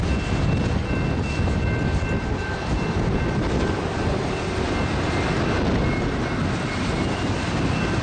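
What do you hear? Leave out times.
Freight train cars (boxcars and empty centerbeam flatcars) rolling past, a steady rumble of steel wheels on the rails.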